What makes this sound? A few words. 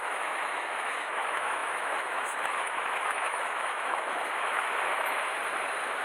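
ocean waves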